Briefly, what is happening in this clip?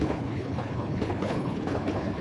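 Pakistan Railways diesel locomotive passing at close range.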